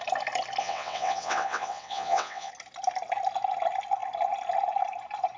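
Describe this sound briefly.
Hands handling wet cabbage in a small plastic colander bowl, with light clicks and knocks.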